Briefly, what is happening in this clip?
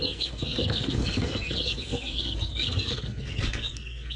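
A brood of young chicks peeping nonstop, many short high chirps overlapping, with soft thumps and rustling in the straw below them.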